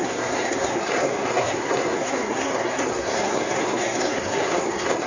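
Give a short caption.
CSJ-B rubber coarse crusher running, a steady, loud mechanical din with a fast, continuous clatter.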